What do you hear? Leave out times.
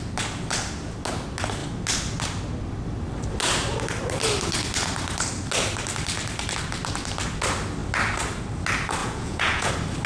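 Unaccompanied tap dancing: quick rhythmic runs of shoe taps and heel and toe strikes on a wooden dance floor.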